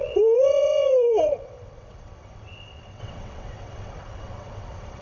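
Loud owl hooting in the barred owl pattern: a few quick rising and falling hoots, then one long, held hoot that drops away about one and a half seconds in.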